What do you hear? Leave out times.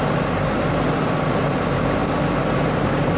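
JCB 3DX backhoe loader's diesel engine running steadily.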